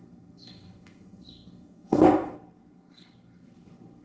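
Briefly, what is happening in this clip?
A spatula scraping chocolate cake batter out of a glass bowl into a metal baking pan: soft wet scrapes and light clicks of spatula and bowl.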